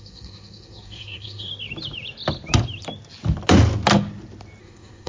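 Travel trailer entry door being unlatched and pulled open: a few sharp clicks and clunks from the handle and latch, the loudest about three seconds in. Before that, a high trill and bird chirping sound in the background.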